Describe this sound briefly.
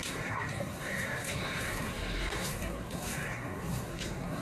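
Eating by hand: fingers gathering and mixing fried rice on a steel plate, with chewing and mouth sounds and a few sharp clicks.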